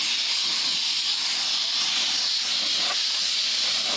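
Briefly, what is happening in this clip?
Compressed-air spray gun hissing steadily as it sprays clear coat.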